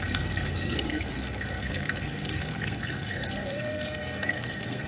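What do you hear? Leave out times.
Aquarium water bubbling and trickling from an air stone or filter, steady, with many small pops.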